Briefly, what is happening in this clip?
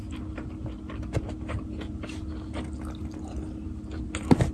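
Close-up eating of a takeout beef-and-kimchi rice bowl: chewing and crunching, with scattered sharp clicks and scrapes of chopsticks against the plastic container.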